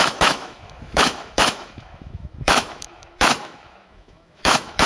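Pistol shots from an IPSC competitor working through a stage: about nine sharp shots in quick pairs and singles, with short pauses between groups.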